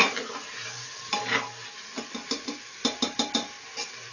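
Mixed vegetables sizzling as they are stir-fried in masala in an aluminium pressure cooker, a spoon scraping and knocking against the pot. A quick run of knocks comes a little past the middle.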